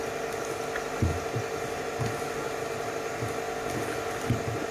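Silicone spatula mixing chicken strips with cornflour and spices in a glass bowl: soft dull knocks and squishes, the loudest a little over a second in and near the end, over a steady hum.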